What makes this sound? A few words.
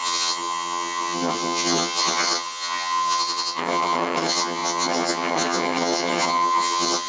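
mallet and chisel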